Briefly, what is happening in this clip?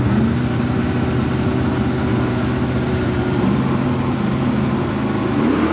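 Drag race car engines revving hard, the pitch climbing and dropping several times with abrupt breaks.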